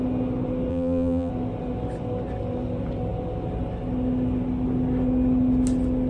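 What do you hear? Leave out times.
A steady low hum that swells and fades over a low background rumble.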